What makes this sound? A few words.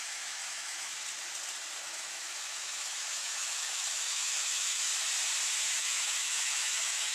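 model train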